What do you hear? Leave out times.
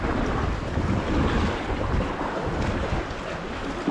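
Wind buffeting the camera microphone over small waves slapping and splashing against the rock cliffs beside a sea kayak.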